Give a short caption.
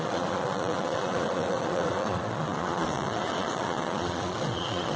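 Air-resistance rowing machine's fan flywheel whirring steadily as it is rowed.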